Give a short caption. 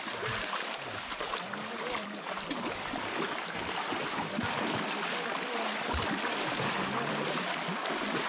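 Steady rush of a shallow river, with scattered splashes from people wading through it.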